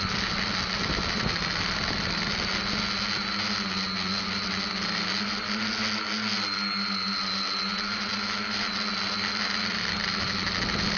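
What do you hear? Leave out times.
Electric motors and propellers of an SK450KK2 quadcopter, heard from a keychain camera mounted on its underside, buzzing steadily with the pitch rising and dipping as the throttle changes through turns.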